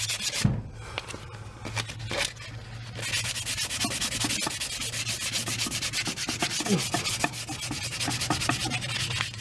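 Sandpaper rubbed by hand quickly back and forth along a ball peen hammer's wooden handle, stripping off its varnish. The strokes stop about half a second in, with a couple of light knocks in the pause, and start again about three seconds in.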